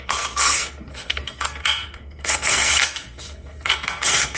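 Cordless power driver running down the bolts of a TH400 low-reverse servo cover, in several short runs of a fraction of a second each.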